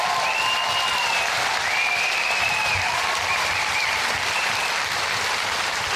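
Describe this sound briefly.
Audience applauding, steady clapping with several long, high whistles over it as the dancers take their bow.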